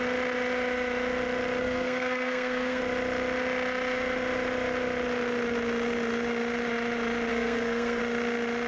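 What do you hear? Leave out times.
HPI Baja 5B SS two-stroke gas engine buzzing at steady throttle, heard close from a camera on the car.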